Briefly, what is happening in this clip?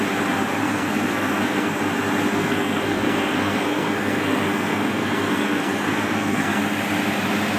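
Asphalt paver's diesel engine running steadily under working load, a loud continuous drone that holds the same pitch throughout.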